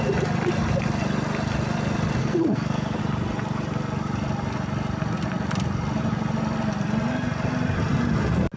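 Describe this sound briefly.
Steady low outdoor rumble with a few animal calls.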